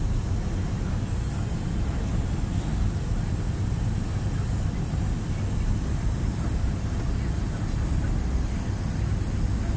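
Steady low rumble of a lorry's diesel engine and tyre/road noise heard inside the cab while cruising at speed.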